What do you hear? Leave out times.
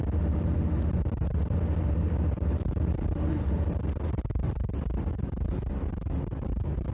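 City bus driving at a steady speed, heard from inside the passenger cabin: a continuous low engine hum with a faint steady whine over tyre and road noise.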